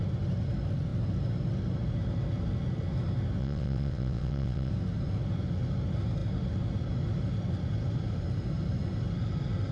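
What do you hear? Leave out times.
Boeing 737-800's CFM56 turbofan engines heard loud from inside the cabin, a steady deep rumble as the jet begins its takeoff run.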